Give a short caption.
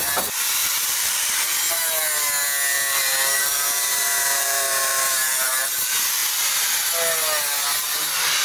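Angle grinder working the rusted sheet metal of a van's door sill, a continuous hiss of disc on steel. Its whine wavers up and down as the disc bites and eases.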